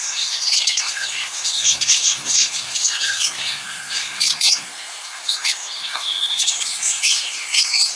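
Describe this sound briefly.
A flock of budgerigars chirping and chattering, many short high calls overlapping throughout.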